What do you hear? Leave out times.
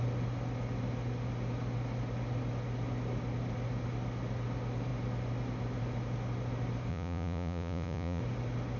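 Freezer running with a steady low hum that stays even throughout.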